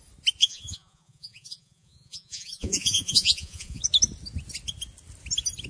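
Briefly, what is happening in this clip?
European goldfinch singing.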